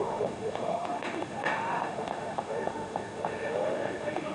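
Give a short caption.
Distant, indistinct voices talking and calling, broken by three sharp knocks.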